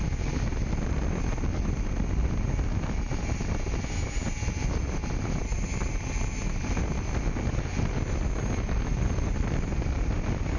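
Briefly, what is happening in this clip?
Hexacopter's six electric motors and propellers whirring in a steady whine of several pitches.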